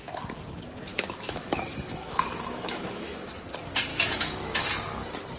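Sharp pops of pickleball paddles hitting the plastic ball at irregular intervals, amid indistinct voices.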